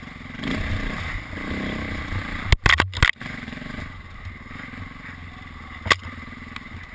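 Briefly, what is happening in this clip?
Dirt bike engine running on rough single track, its pitch and loudness rising and falling as the throttle opens and closes. Several sharp knocks break in.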